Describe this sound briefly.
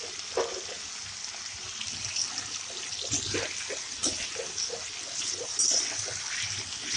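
Potato cubes sizzling steadily as they fry in oil in a pan.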